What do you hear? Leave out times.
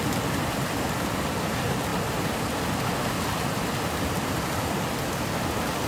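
Turbulent white water rushing and churning in a steady roar-free wash of noise, even throughout with no distinct splashes standing out.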